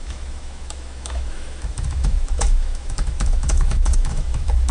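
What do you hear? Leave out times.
Typing on a computer keyboard: a run of irregular key clicks, over a faint low hum.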